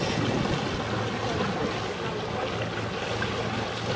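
Motor boat engine running steadily with a low hum as the boat passes, over the wash of water.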